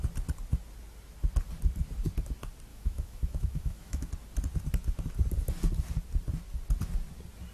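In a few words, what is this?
computer keyboard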